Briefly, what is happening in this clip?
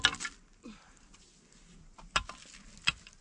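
Dry branches and twigs snapping, with footsteps crunching on loose stones. The cracks come irregularly.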